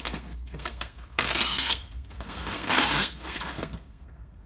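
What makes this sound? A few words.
packing tape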